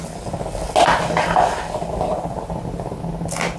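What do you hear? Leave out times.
Pork broth in a stainless steel stockpot.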